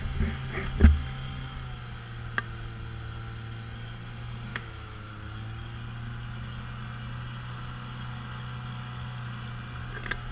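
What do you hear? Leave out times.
Small outboard motor running steadily as it drives an inflatable dinghy over choppy water.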